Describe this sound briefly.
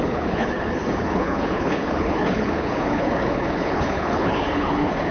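Northern diesel multiple unit running slowly through the station: a steady diesel engine and rail noise.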